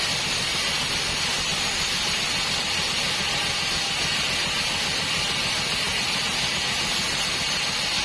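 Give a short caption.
Sawmill bandsaw running and ripping a teak beam lengthwise: a steady hiss of the band blade cutting through the wood over the machine's low, even hum.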